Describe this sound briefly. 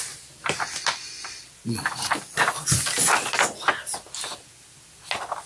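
Rustling and crinkling of a large paper sheet and a plastic-covered canvas as they are handled and laid flat.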